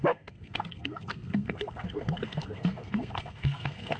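A dog splashing in a backyard pool: quick, irregular slaps of water as it beats the surface with a front paw, with short whimpers mixed in.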